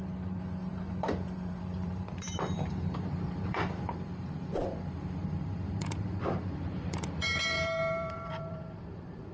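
Metal clinks and knocks as a motorcycle magneto cover is fitted back onto the engine case and worked with hand tools. One strike at about three-quarters of the way through leaves a short bell-like metallic ring. A steady low hum runs underneath.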